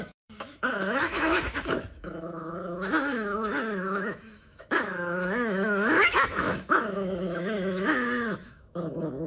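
A small chihuahua making a run of about five long, drawn-out vocal calls whose pitch wavers up and down, with short breaks between them.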